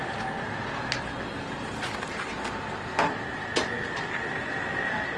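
Long kitchen knife slicing through a baked pizza, the blade knocking sharply on the baking tray several times, over a steady hum of street traffic. A faint high steady whine comes in about halfway through.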